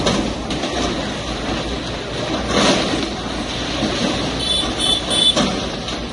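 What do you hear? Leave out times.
Hydraulic excavator's engine running under load as its arm breaks up a concrete slab and timber props. Debris crashes down several times, and there are a few short high squeals of scraping metal.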